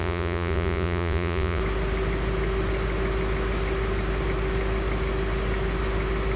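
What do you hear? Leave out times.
Land Rover Discovery 2 engine idling steadily, heard close up from under the front bumper, with a constant drone and a steady hum.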